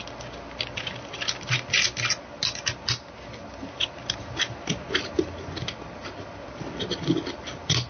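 Small metal clicks and scrapes of an Allen key turning the screws out of a paintball gun's ASA (air source adapter), with a few sharper ticks about a third of the way in and one near the end.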